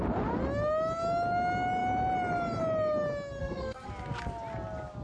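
Football ground's motor siren sounding, the signal for the end of a quarter: it winds up quickly, holds for about three seconds, then slowly winds down and fades.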